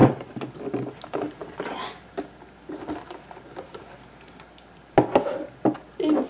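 Cardboard stethoscope box being handled and opened, its lid lifted off: rustling and scraping with a few sharp taps and knocks, the loudest just after the start and twice about five seconds in.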